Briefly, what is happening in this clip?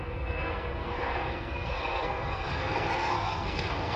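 Embraer 190's twin turbofan jet engines at take-off power as the airliner lifts off and climbs away.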